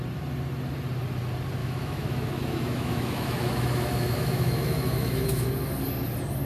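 Metra commuter train of bilevel cars passing close by, its diesel locomotive's engine running steadily over the rumble of wheels on rails and growing louder as the locomotive goes by about four seconds in. A brief high squeal sounds near the end.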